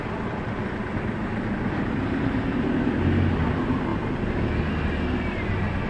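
Street traffic: a steady low motor-vehicle engine rumble that swells in the middle and then eases off.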